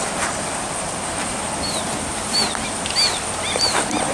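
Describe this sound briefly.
Birds chirping in a string of short arched calls.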